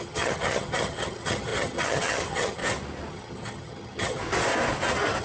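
Hands rubbing over the skin of the front of the thigh in soft-tissue massage of the quadriceps: a run of short, faint rubbing strokes about three a second, a pause, then more rubbing near the end.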